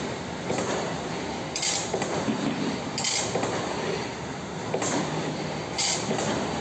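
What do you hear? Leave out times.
Strizh (Talgo 250) passenger coaches rolling past as the train pulls out, with a steady wheel-and-rail rumble.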